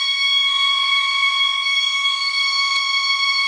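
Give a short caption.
Siren sounding the tornado alert alarm.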